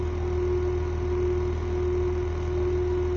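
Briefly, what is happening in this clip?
Stationary train's machinery idling: a constant low hum under a steady droning tone that pulses evenly, with a couple of faint clicks.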